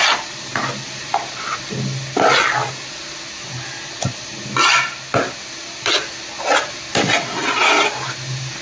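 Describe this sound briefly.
Thick jackfruit and wheat-flour dough being mixed in a metal bowl by hand and with a metal spoon: irregular scrapes and knocks of the spoon against the bowl and the wet squelch of the dough.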